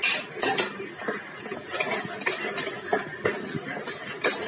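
Small wire whisk clinking and scraping against a stainless steel bowl as it stirs thick gram-flour batter: irregular light clicks, the sharpest near the start and again about four seconds in.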